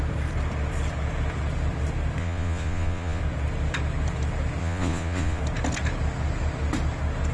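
Large diesel engine of a fire apparatus running at the fireground, a steady fast low throb, with several sharp knocks and clicks in the second half.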